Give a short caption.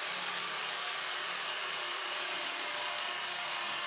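Corded electric drill running continuously with an abrasive wheel pressed against the bare aluminum boat hull, a high motor whine over a steady scouring grind. The whine shifts in pitch a few times.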